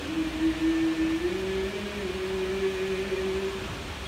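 Orthodox liturgical chant: a long sung note held and rising a step about one and a half seconds in, over a lower steady drone note.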